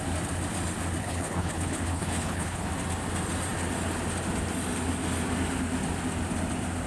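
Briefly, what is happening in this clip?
Yanmar combine rice harvester's diesel engine running.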